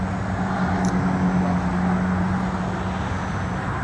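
A steady low mechanical hum over outdoor background noise.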